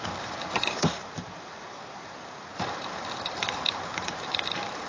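Computer keyboard keys clicking as a short label is typed, in small scattered clicks, with one much louder sharp click about a second in.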